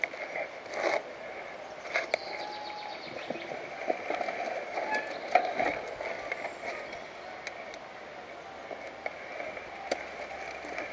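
Mountain bike ridden down a rocky dirt trail, with scattered clicks and rattles from the bike over rocks and roots over a steady faint rush.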